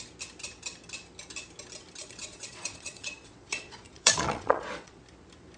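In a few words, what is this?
stirring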